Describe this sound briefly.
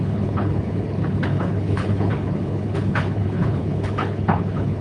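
Indesit IDC8T3 condenser tumble dryer running mid-cycle: a steady motor-and-fan hum with irregular clinks and knocks as the load tumbles in the drum.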